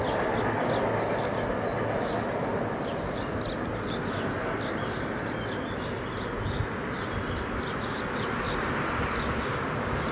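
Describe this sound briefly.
Steady outdoor background rumble, with scattered short bird chirps over it.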